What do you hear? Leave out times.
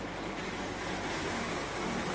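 Multicrop thresher running while threshing maize cobs: a loud, steady mechanical rumble and clatter from the machine.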